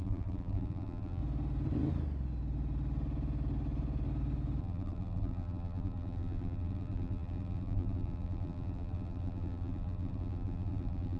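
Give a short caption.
2013 Ducati Monster 1100 EVO's air-cooled L-twin engine running at steady revs through a Termignoni exhaust.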